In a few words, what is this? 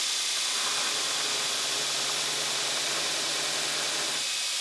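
belt grinder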